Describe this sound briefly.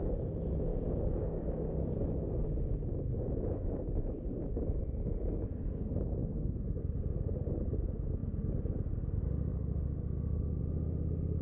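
Kawasaki Vulcan 900's V-twin engine running steadily while the motorcycle is ridden, mixed with heavy wind rush on the microphone.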